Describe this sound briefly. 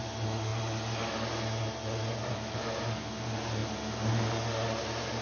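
Pressure washer running steadily: a constant motor hum under the hiss of the high-pressure water jet as it sprays a bicycle's frame and wheels.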